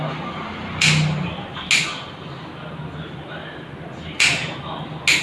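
Grooming scissors snipping a puppy's coat: four sharp metallic snips in two pairs, over a low steady hum.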